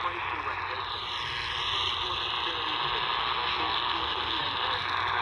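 C.Crane Skywave portable radio on AM 620 kHz playing a weak daytime fringe station. It gives a steady static hiss with a faint voice underneath. The noise swells and dips as the radio is moved about beside the ferrite sleeve loop antenna in search of the gain peak.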